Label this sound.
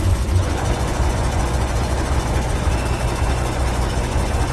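diesel engine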